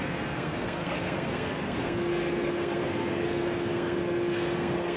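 A 1-ton rail-mounted forging manipulator travels and feeds a glowing billet under a 1000-ton forging press, with steady heavy machinery noise. From about two seconds in, a steady whine joins and lasts about three seconds.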